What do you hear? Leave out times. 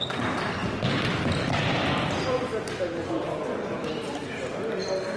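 Futsal game sound in a large sports hall: players shouting and calling to each other, the ball being kicked and thudding on the wooden floor, and short high squeaks of shoes on the court.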